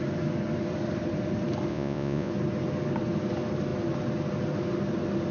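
Steady low mechanical hum and rumble with a constant drone, like a kitchen motor or fan running, and a couple of faint ticks.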